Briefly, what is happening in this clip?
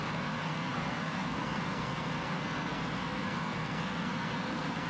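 Tractor-drawn Air-O-Fan air-blast orchard sprayer running: a steady loud rush from its big fan blowing water spray, over the tractor engine working at steady revs.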